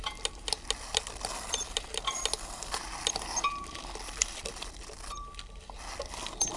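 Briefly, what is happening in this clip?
An amplified micro orchestra of tiny found objects left behind by children: a dense run of small clicks, clinks and scrapes.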